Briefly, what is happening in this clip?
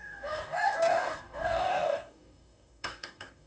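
A rooster crowing.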